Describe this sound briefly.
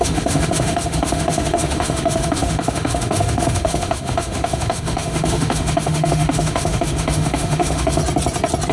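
Electric drink mixer running steadily, its spindle whipping a green drink in a stainless-steel cup.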